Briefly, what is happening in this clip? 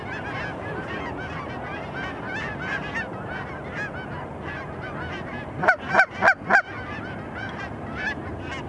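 A flock of Canada geese honking overhead in a continuous chorus.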